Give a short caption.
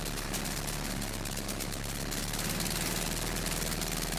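Briggs & Stratton 190cc single-cylinder four-stroke engine on a Craftsman self-propelled push mower running steadily. It is running again after its spark plug and ignition were checked.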